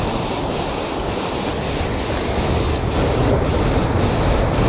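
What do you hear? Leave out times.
Wind rumbling on the microphone over surf breaking on the rocks.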